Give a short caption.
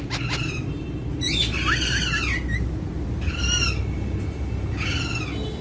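Indian ringneck (rose-ringed) parakeets calling and chattering.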